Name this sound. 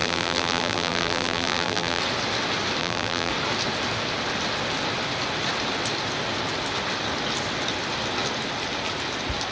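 rain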